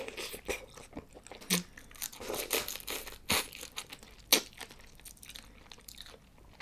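Biting and chewing a soy-sauce-marinated tiger prawn close to the microphone, with sharp crunches and crackles, the loudest about one and a half, three and a half and four and a half seconds in.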